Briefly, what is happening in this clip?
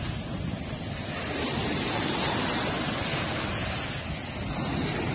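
Ocean surf washing up on a sandy beach.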